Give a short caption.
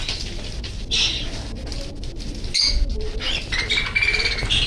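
Budgerigars chirping: many short, scattered high chirps.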